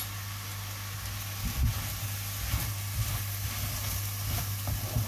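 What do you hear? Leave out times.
Wooden spatula stirring sautéing vegetables, oats and spices in a non-stick frying pan, with light sizzling and irregular knocks and scrapes of the spatula on the pan.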